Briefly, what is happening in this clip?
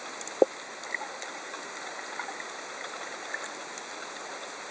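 Underwater ambience over a coral reef.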